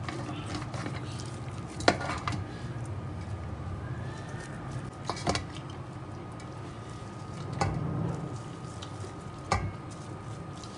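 Fried mutton chops being rubbed with marinade by hand and set down in a stainless-steel tray, the bones and meat knocking against the metal now and then, with a few sharp knocks about every two seconds over a steady low hiss.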